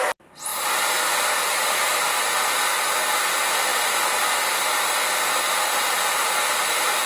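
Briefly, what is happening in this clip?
Hair dryers running steadily. The IG INGLAM MegaAIR Styler blows with an even rush of air.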